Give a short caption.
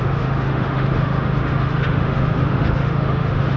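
Motorbike engine running steadily at cruising speed on a wet road, with tyre hiss and wind rush, and scattered ticks of raindrops hitting the camera.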